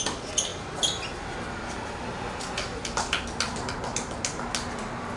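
A series of short, sharp clicks and knocks, bunched near the start and again in the middle at about four or five a second, over a steady background hum.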